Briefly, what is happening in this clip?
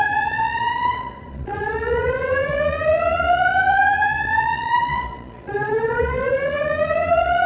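Building fire alarm sounding its evacuation signal for a fire drill. It is a slow whoop.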